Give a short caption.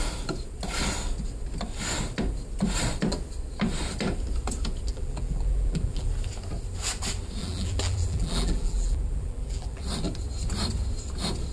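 Small lathe turning a pool cue end in stop-start runs while a tap in the tailstock drill chuck cuts threads into the wood for the joint pin, with many short clicks from the cutting.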